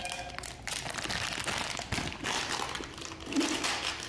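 Thin plastic hardware bags from a ceiling fan kit being handled and opened, crinkling irregularly in quick crackles.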